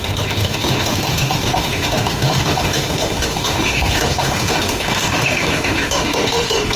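Wire whisk beating a runny egg-and-flour sauce in a ceramic bowl: a steady wet swishing with quick clicks of the wires against the bowl, louder near the end.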